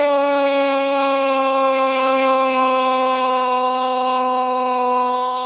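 Male football commentator's goal call: one long drawn-out "gol" shout held on a single steady pitch for about six seconds, started on a fresh breath after a brief gap. It marks a goal just scored.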